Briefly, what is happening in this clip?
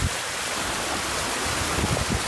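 Car tyres hissing and splashing through standing floodwater on the road.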